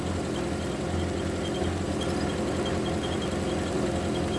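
Vehicle engine running steadily at idle, a continuous low rumble with no change in speed.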